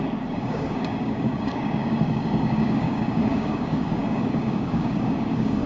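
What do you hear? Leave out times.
Hanshin Railway limited express train running along the line, heard from inside the cab: a steady rumble of wheels and running gear, with a few faint clicks.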